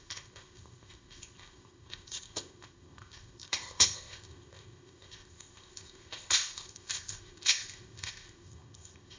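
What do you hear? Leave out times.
Phuchka being prepared by hand: crisp hollow puri shells cracked open and handled, with a spoon clinking in a ceramic bowl of tamarind water. Soft clicks and small crunches throughout.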